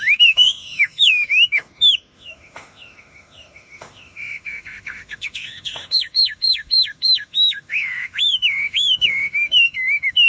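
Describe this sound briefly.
Chinese hwamei (Garrulax canorus) singing in a cage: long runs of loud, rapidly repeated whistled notes sweeping up and down, broken by two short pauses and by stretches of fast buzzy notes.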